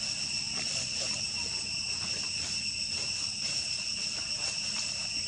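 Insects buzzing in a continuous, steady, high-pitched drone, with faint scattered clicks under it.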